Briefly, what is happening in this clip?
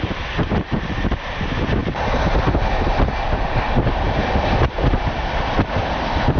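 Passenger train running at speed, heard at an open coach window: the rush of wheels on rail and air.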